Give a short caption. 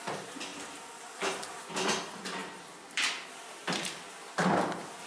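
Irregular knocks and scrapes of a hand uncapping tool working wax cappings off wooden honeycomb frames during honey extraction.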